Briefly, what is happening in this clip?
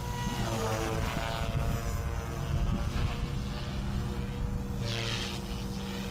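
Align T-REX 450L Dominator electric RC helicopter in flight, its rotor blades and KDE450FX brushless motor whirring with the head speed governed at about 3,500 rpm.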